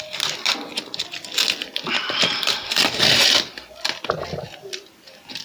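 Plastic packing tape being cut with a knife and ripped off a cardboard box: a series of crackling rips and crinkles, loudest a little over three seconds in, then quieter handling.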